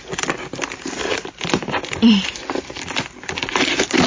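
Packaging of a boxed model horse being handled and pulled at by hand: irregular crinkling, crackling and tearing as the horse is worked free of the box's tight fastenings.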